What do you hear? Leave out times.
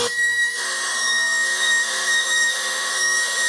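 StepCraft D600 CNC's spindle running a router bit around holes in MDF, trimming off the holding tabs: a steady whine over the hiss of the cut.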